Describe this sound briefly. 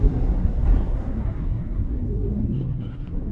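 Airflow of a paraglider in flight buffeting the action camera's microphone: a loud, steady low rumble of wind noise.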